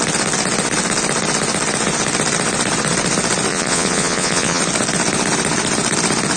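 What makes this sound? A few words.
model engine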